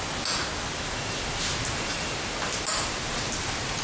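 A metal spoon clinking against a bowl and glass while carrot halwa is spooned on top of a layered dessert glass: two short clicks, a light one about half a second in and a sharper one near three seconds.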